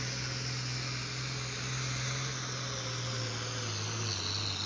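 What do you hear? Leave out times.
Diesel pulling tractor running at full throttle while dragging a weight-transfer sled.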